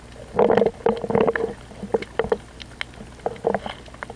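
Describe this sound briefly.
Muffled water sounds picked up underwater through a waterproof camera housing: irregular swishes and surges of water stirred by swimmers' hands and bodies, with scattered sharp clicks.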